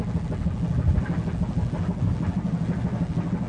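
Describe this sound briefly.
Steady low rumble with uneven surges and no clear rhythm or pitch.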